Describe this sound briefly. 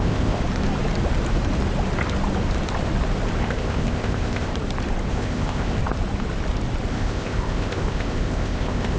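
Steady rain recording: an even hiss of rainfall over a deep low rumble, with scattered individual drops ticking.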